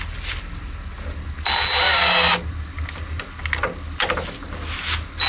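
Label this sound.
power tool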